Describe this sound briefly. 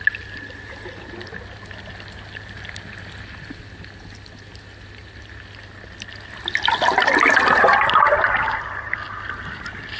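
Reef aquarium water splashing and pouring in five short surges, with a steady low hum underneath.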